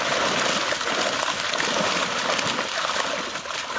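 Water splashing and churning as a crowded catch of big fish thrashes inside a drawn-in seine net, a little quieter near the end.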